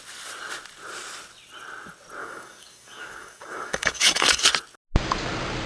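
Helmet-mounted camera being handled: a cluster of loud knocks and scrapes about three and a half seconds in, ending in an abrupt cut to steady hiss. Before it, a faint soft pulse repeats about twice a second.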